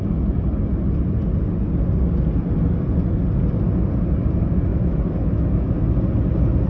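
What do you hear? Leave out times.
Steady low rumble of road and engine noise inside a moving car.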